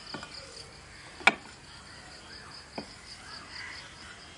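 A few sharp clicks of a hand knocking against a glass plate while mixing grated coconut filling, the loudest about one and a half seconds in and another about three seconds in. Behind them, a steady high insect chirping pulses about five times a second.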